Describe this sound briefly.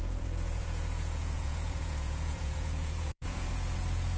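Massey Ferguson 240's three-cylinder Perkins diesel running steadily at low revs, heard from the driver's seat, as the tractor pulls a load of about three tons.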